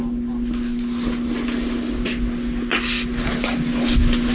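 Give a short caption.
Scattered light clicks and taps of hands working a plastic PVC drain cleanout cap off and setting it down.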